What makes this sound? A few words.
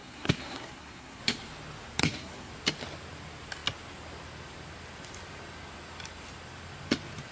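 knocks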